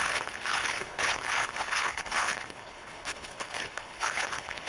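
Footsteps crunching on a gravel trail at a walking pace of two to three steps a second, pausing briefly about three seconds in, then a few lighter scuffs.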